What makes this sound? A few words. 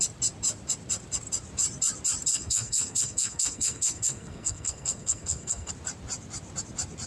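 marker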